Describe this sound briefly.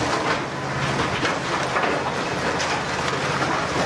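Industrial scrap-metal shredder tearing up a car body: continuous crunching, cracking and screeching of sheet metal being ripped apart, over the machine's low drone that rises and falls as it takes the load.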